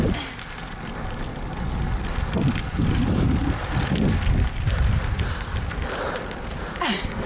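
Wind buffeting the microphone of an action camera on a moving road bike, a gusting low rumble mixed with tyre noise on asphalt that swells and dips unevenly.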